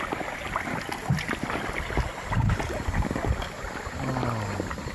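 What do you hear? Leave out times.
Kayak paddles dipping and splashing in river water with scattered knocks, from paddlers in inflatable kayaks.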